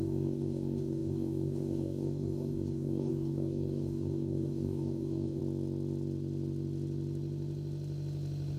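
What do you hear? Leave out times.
2012 Hyundai Veloster's 1.6-litre four-cylinder engine idling steadily through newly fitted aftermarket headers, heard at the centre-exit exhaust tips.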